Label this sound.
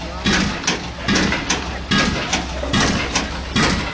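pile driver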